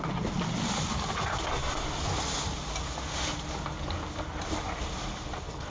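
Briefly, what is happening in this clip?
Rustling of a person moving through tall grass, with a few scattered clicks.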